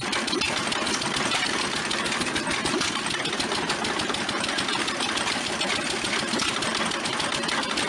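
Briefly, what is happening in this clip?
Old stationary gas engines running, a steady busy mechanical clatter of rapid ticks and knocks.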